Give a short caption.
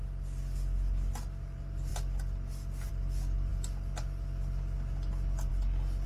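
Ford 6.0 Powerstroke turbo-diesel V8 running steadily while the truck drives, heard from inside the cab, with scattered clicks and rattles from loose parts in the cab.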